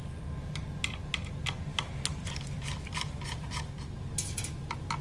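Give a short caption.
Phillips screwdriver turning small screws out of a printhead circuit board.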